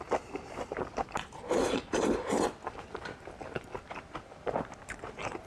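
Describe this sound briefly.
Close-miked eating: wet chewing and mouth smacks of spicy hot-pot food.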